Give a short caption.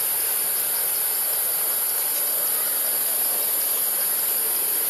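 Steady, unbroken high-pitched drone of forest insects, over a soft background hiss.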